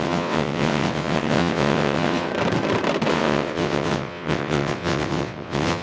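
Daytime fireworks and firecrackers going off in a rapid, continuous crackle of bangs.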